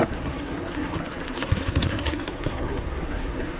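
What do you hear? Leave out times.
Electric motor of a homemade 72-volt downhill e-bike whining faintly and steadily, its pitch slowly dropping as the bike slows, over wind rushing on the microphone and tyre noise on the path.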